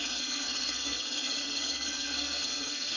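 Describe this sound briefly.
Gural cheese slicer running with its circular blade being sharpened: the stone grinding on the spinning blade's edge gives a loud, steady, high-pitched squeal over a low motor hum.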